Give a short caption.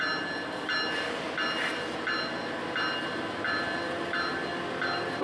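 Norfolk Southern GE diesel locomotive's air horn sounding the grade-crossing signal: long, long, short.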